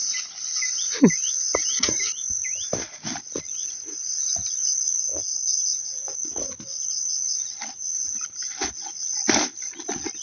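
A steady high-pitched chorus of insects runs throughout. Over it come intermittent rustling of leaves and stems and dull knocks as cassava plants are gripped and pulled from the ground, with one sharp knock about a second in.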